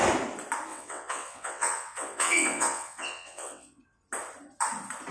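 Table tennis rally: the celluloid ball clicks off the paddles and the table in quick alternation, about three hits a second. There is a short pause past the middle, then a few more hits.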